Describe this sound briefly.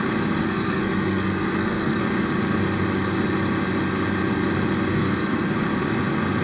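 Rotax 912 UL engine of a Chinook ultralight running steadily in flight, heard from the cockpit.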